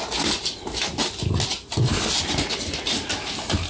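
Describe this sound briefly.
Dogs close to the microphone while being stroked by hand. The sound is a series of short scratchy rustles of hand and fur.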